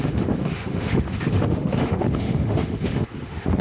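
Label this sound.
wind noise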